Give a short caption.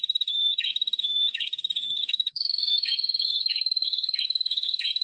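Prinias (prenjak), male and female, calling.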